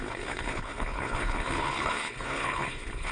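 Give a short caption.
Pit bike engine revving hard, its pitch rising and falling over and over with the throttle as the bike is ridden over a dirt track, with a low rumble of wind on the microphone underneath.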